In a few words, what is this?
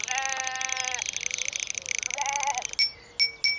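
whistle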